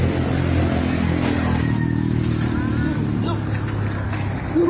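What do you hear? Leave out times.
A rooster crowing in the background, over a low steady hum and scattered voices.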